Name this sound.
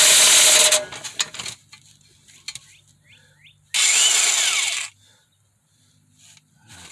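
impact wrench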